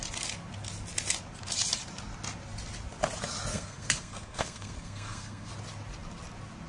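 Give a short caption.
Cardboard packaging and a paper slip being handled: rustling, sliding and crinkling, with scattered light taps, over a faint steady low hum.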